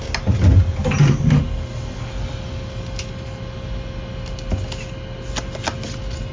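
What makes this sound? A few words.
heat gun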